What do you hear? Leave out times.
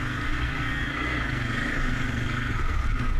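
KTM enduro dirt bike engines running as the bikes climb a rocky track, the throttle rising and falling.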